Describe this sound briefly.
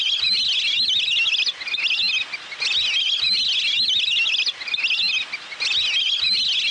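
Lesser whistling ducks calling.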